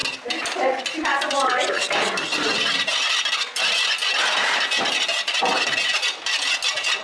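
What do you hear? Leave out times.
Thin metal rod stirring melted candle wax in a stainless steel pouring pitcher, with many light clinks and scrapes of metal on metal.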